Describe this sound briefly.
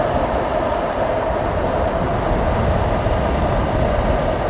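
Honda CB500X's parallel-twin engine running steadily on the move, mixed with wind rush buffeting a helmet-mounted camera.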